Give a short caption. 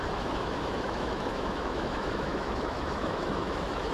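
Rushing river water, flowing steadily.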